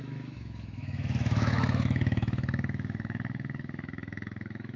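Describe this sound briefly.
A motor vehicle driving past.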